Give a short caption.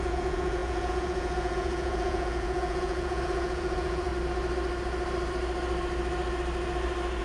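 A steady machinery drone: a constant mid-pitched hum with an overtone above it, over a heavy low rumble, never changing in pitch or level.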